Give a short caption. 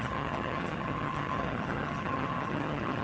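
Boat engine running at low speed, a steady low rumble that grows gradually louder.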